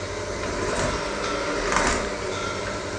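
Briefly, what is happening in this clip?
Electric hand mixer running steadily in a stainless steel bowl of crumbly flour mixture.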